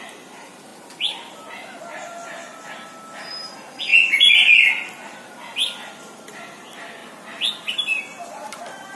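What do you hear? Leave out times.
Red-whiskered bulbul singing in short bursts.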